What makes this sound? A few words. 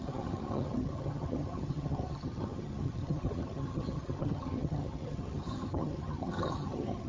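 handling noise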